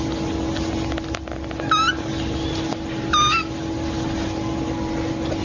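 A newborn kitten mewing twice, two short high-pitched cries about a second and a half apart, over a steady low hum.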